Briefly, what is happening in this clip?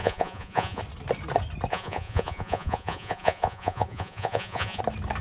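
A pair of carriage horses' hooves clip-clopping steadily on a dirt road, a rapid even patter of hoof strikes over a low steady rumble.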